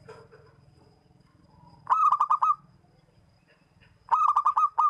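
Zebra dove (perkutut) calling: two short runs of quick, clipped cooing notes, about five notes each, a couple of seconds apart.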